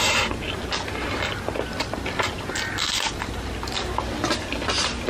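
A person chewing a mouthful of rice, pork and greens, with scattered small clicks of the mouth. A sharper, louder crunch comes a little past two and a half seconds in as a fresh green chilli is bitten.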